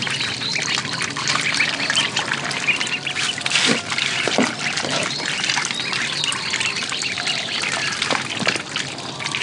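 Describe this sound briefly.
A brood of ducklings peeping continuously in many small high chirps.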